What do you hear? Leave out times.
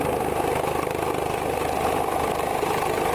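Helicopter flying in to land.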